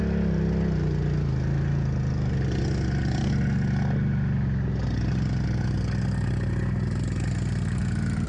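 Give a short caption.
Can-Am ATV engine running under load as it drives through flooded mud, its revs rising and falling.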